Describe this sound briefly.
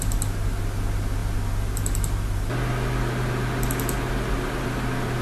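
Steady whir of the Mini-ITX PC's cooling fans under a full Cinebench R23 CPU load, with a low hum.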